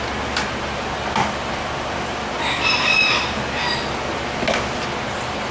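Three sharp clicks and knocks as a fuel pump relay and its wiring connector are handled and plugged back in, the loudest about one and a half seconds in. Between them, a high-pitched bird call of about a second.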